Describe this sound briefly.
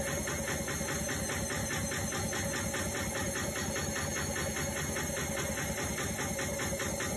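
Indesit front-loading washing machine running on a quick wash: a steady mechanical running noise with a fast, even pulsing.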